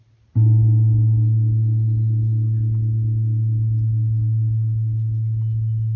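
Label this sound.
gong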